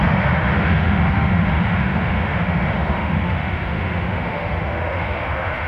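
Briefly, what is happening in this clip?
Airbus A321-231's two IAE V2500 turbofan engines spooling up.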